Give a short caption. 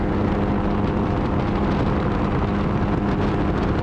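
Aerolite 103 ultralight's engine and propeller droning at a steady pitch in cruise, with wind rushing over the open cockpit.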